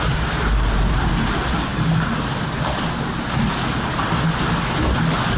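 Water splashing and pattering steadily around a water-ride boat.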